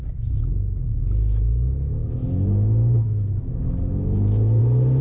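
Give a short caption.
Renault Mégane RS turbocharged four-cylinder engine through an Akrapovič exhaust, under way.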